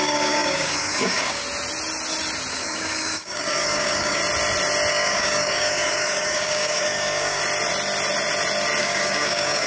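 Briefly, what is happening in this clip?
Angle grinder with a thin cut-off disc cutting through a steel rod.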